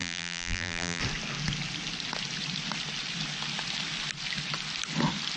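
Light rain falling on a lake's surface and the shore rocks: a steady hiss of many small drops with scattered ticks, and a few louder taps, the sharpest about four seconds in.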